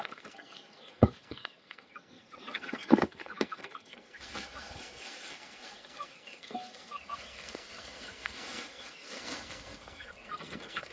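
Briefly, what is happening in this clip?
Chickens clucking in short repeated calls.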